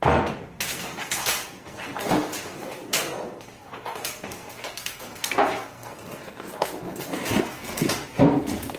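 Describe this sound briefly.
Irregular knocking, clattering and thuds of drywall-hanging work, with a few heavier thuds spread through.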